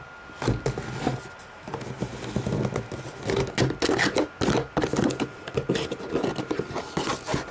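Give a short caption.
Unpacking a camera lens box by hand: cardboard flaps and inserts scraping and rustling, and the plastic bubble wrap around the lens crinkling, in irregular crackles with a couple of short lulls. A faint steady high tone runs underneath.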